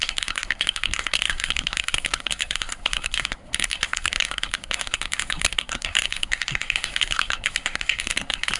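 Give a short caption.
Steady touch typing on an AEBoards Constellation mechanical keyboard fitted with Krytox-lubed Alpaca v2 linear switches, a full FR4 plate, an O-ring mount and Hammerworks CRP keycaps. It makes a dense run of key strikes, with a few short breaks.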